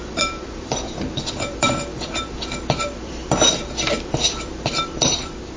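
Scattered clinks and taps of a glass mixing bowl and a metal baking sheet as cookie dough is taken from the bowl and set on the tray, with a sharper knock a little before two seconds in and the loudest about five seconds in.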